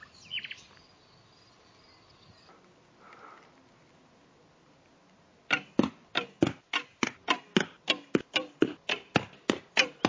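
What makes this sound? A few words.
clicks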